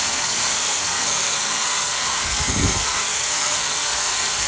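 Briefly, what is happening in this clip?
Compressed nitrogen blowing through stainless-steel CNG tubing, a loud steady hiss as the gas drives the hydro-test water out of the line.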